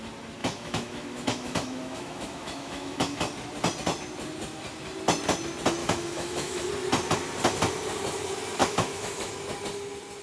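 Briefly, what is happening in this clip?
JR 115 series electric train pulling away, its motors whining in a slowly rising pitch as it gathers speed.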